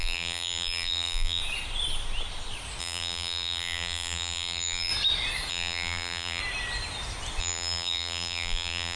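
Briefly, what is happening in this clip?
A chorus of many small birds chirping and singing together, overlapping short calls without pause.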